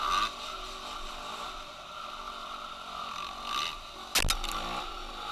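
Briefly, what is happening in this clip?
Dirt bike engine running and revving up and down as the bike is ridden over a rough dirt track. Sharp knocks come from the bike over bumps.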